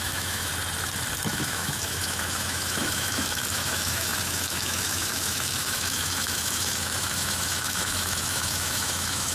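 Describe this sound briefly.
Marbled Sendai beef (wagyu) steak sizzling in oil on an electric hot plate alongside garlic cloves.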